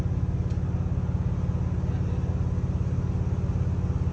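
Ride noise inside a moving vehicle: a steady, loud low rumble with a fast, even flutter.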